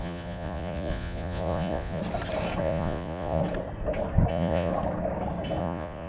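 Gasoline boiling in a hot car's fuel tank just after the engine is shut off: a steady hiss with bubbling, the start of vapor lock.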